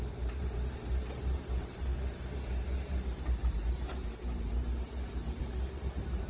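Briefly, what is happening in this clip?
Diesel engines of two crawler excavators, a Volvo and a CAT, running steadily under load as they dig soil, with a low rumble throughout.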